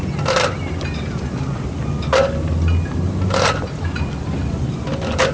Launch drifting in the water
Cornwall, UK